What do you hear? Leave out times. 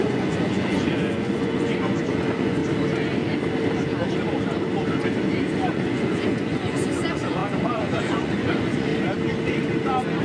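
Steady cabin noise inside a Boeing 737-800 in flight: the rumble and rush of its CFM56 engines and the airflow over the fuselage, with a steady droning tone running through it.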